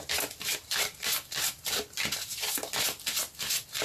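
Wisdom of Avalon oracle cards being shuffled by hand: a quick, even run of soft card strokes, about five a second.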